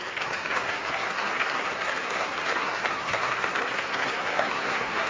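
Audience applauding: many people clapping at a steady level throughout.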